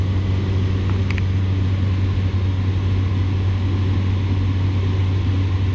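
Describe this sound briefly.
Cessna Caravan seaplane's single turboprop engine and propeller heard from inside the cabin in flight: a loud, steady low drone with a fainter even hum above it and a rush of air noise.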